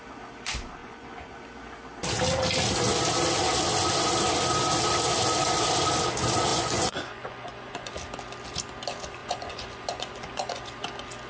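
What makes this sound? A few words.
water tap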